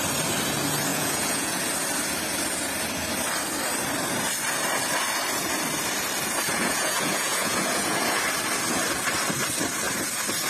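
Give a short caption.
Pressure-washer jet spraying water onto a car's painted body and rinsing off soap foam, a steady hiss.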